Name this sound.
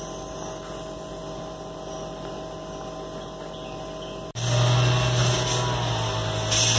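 electrical hum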